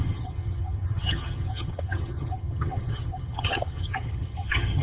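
Outdoor forest ambience: a faint, steady high insect drone with a soft pip repeating about two or three times a second, and a few sharp clicks or taps near the end.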